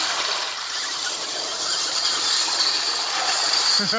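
Two radio-control mud trucks racing through thick mud, their electric motors and geared drivetrains whining steadily as the tyres churn.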